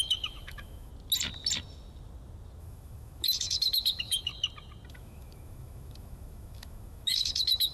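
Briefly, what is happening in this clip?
Bald eagle calling.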